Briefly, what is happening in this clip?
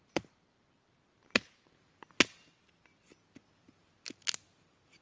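Small hatchet chopping wood on a tree stump, splitting kindling: sharp, irregularly spaced knocks of steel into wood, about eight strong ones with smaller taps between.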